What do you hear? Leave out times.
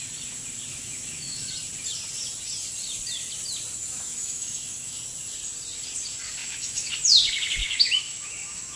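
Tropical island field recording: a steady high-pitched insect buzz under scattered bird chirps.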